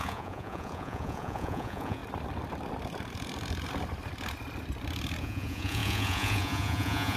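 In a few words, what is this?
ATV engine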